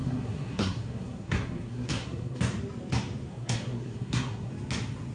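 A steady series of sharp knocks, about two a second, over a low steady hum of background noise.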